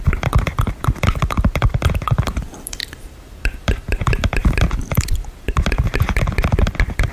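Dry ASMR mouth sounds close to the microphone: rapid wet-less tongue and lip clicks and smacks, many a second, with a short lull near the middle.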